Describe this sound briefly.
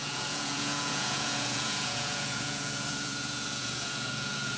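Truck-mounted thermal fogging machine running with a steady, high-pitched buzzing drone over a wide hiss as the pickup drives by, putting out insecticide fog against mosquitoes.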